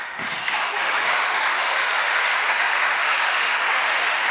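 Congregation applauding. The clapping starts right away, swells to full strength within the first second, then holds steady.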